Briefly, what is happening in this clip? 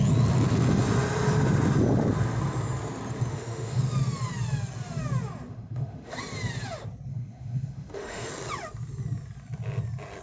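Repaired 10 mm corded electric drill running with its chuck gripped by hand as a load test.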